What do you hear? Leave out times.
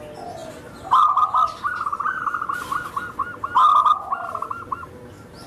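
Zebra dove (perkutut) singing.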